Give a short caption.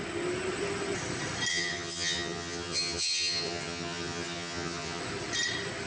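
Pipe wrench clinking against the steel pipe fittings of a diesel fire-pump engine's cooling line as a nipple is turned.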